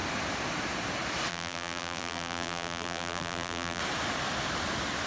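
Ocean surf breaking on the shore, a steady rushing wash of noise.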